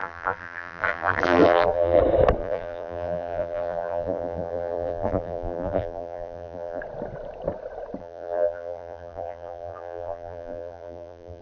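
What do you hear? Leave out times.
Underwater sound picked up by a submerged camera: a steady muffled wash of water with scattered sharp clicks and knocks.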